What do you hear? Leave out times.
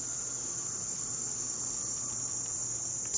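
Cicadas singing in a continuous high-pitched drone.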